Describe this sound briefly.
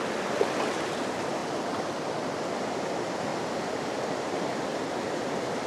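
Steady rush of a fast, shallow river run tumbling over rocks.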